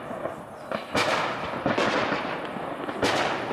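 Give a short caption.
Fireworks display.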